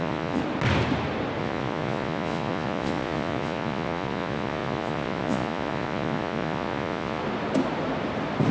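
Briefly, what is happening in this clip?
Medicine ball slapping into the hands as it is pushed up and caught in form-shooting reps.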